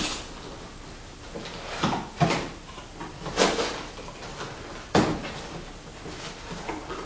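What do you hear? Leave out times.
A cardboard box being opened by hand: a box cutter slitting the packing tape.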